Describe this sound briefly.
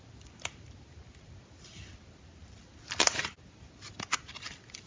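Soft, buttery slime that feels like it has Daiso clay in it, being poked, pressed and folded by hand, giving irregular sharp clicks and pops.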